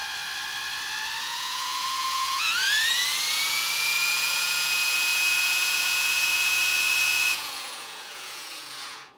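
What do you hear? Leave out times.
Electric drill spinning a top-load washing machine's direct-drive motor rotor to test it as a generator.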